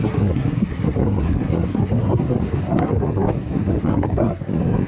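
Strong wind buffeting the phone's microphone: a loud, continuous low rumble that rises and falls with the gusts.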